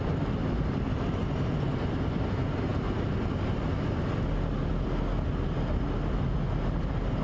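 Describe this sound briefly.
Steady road and engine noise heard inside a moving vehicle's cabin at highway speed.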